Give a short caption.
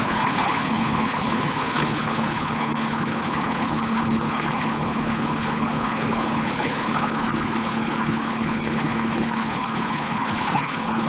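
Compact farm tractor's engine running steadily at low speed, pulling a tree planter.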